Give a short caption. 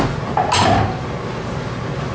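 Kitchen knife knocking against a cutting board as an avocado is cut.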